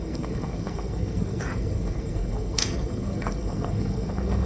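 Pot of soup cooking on a camp stove, with faint irregular pops of bubbling over a low steady hum. Two sharper clicks come past halfway and near the end.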